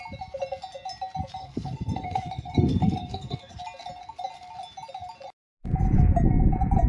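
Bells on grazing sheep jingling and clanking irregularly, with gusts of wind rumbling on the microphone. The sound drops out briefly about five and a half seconds in, then the jingling carries on.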